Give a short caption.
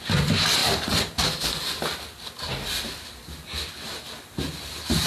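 Rustling and a few short knocks as a person moves about and handles things right beside the phone, with clothing brushing close to the microphone.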